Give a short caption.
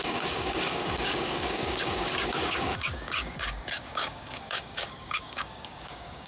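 Chicken rice sizzling in a frying pan on a canister gas stove, stirred with a spatula.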